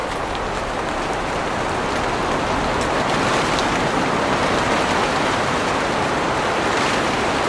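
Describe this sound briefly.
A steady hiss of rain with faint scattered drop ticks, slowly growing louder.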